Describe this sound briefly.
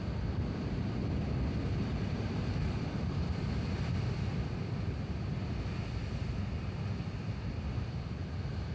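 Rough sea surging and breaking as white surf against rocky cliffs below, mixed with wind buffeting the microphone.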